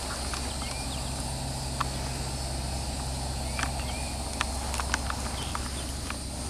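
Paint pony walking on grass under a rider, giving scattered light, irregular clicks and knocks from hooves and tack, over a steady high drone of insects.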